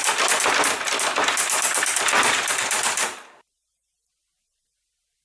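Rapid, dense clatter of laptop keys and mouse clicks during fast gaming, with a sharper click about two seconds in. It cuts off abruptly into dead silence a little over three seconds in.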